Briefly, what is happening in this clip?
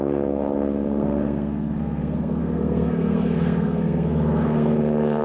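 Noorduyn AT-16 Harvard's Pratt & Whitney R-1340 Wasp radial engine and propeller at display power in a flypast.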